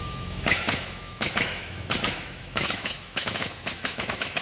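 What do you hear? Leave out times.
Pneumatic coil nail guns driving nails into wooden pallet boards.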